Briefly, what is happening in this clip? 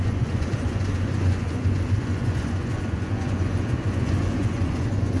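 A bus's engine and road noise heard from inside the driver's cab while it cruises at speed: a steady, loud low drone.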